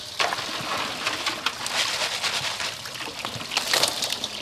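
Live crabs scrabbling and clicking against each other and the sides of a metal bowl as the bowl is handled: a dense crackle of many small, sharp clicks.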